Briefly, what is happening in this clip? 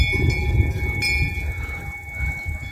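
Cowbells clanking irregularly, each clank leaving several ringing tones that hang on, with a steady low rumble underneath.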